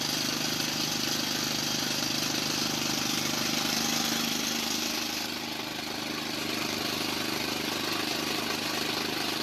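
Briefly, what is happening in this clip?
Honda GCV160 single-cylinder four-stroke engine on a VARI garden tractor running steadily. Its note shifts.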